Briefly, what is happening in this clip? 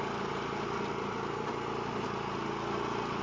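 Walk-behind rotary tiller's small petrol engine running steadily under load as its tines dig into sandy soil.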